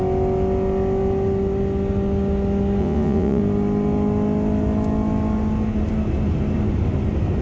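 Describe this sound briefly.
Honda F20B 2.0-litre DOHC VTEC four-cylinder, heard from inside the car's cabin, revving up under acceleration.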